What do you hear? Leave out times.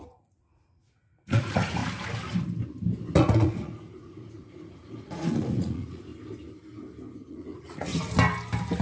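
Kitchen tap running hard, its water splashing over a hand into a steel bowl in a sink as the bowl is rinsed.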